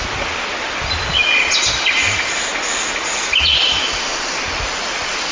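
Forest ambience: a steady background hiss with low, uneven rumbling, and a bird calling a few short, high notes about one and a half seconds in and once more, loudest, about three and a half seconds in.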